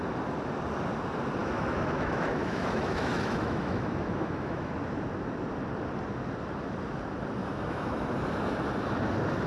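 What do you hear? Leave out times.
Sea waves breaking and washing against the rocks of a breakwater: a continuous rush of surf.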